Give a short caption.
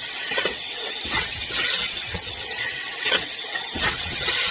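Aerosol can filling and crimping machinery running.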